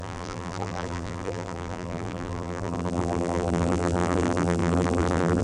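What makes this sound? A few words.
ocean waves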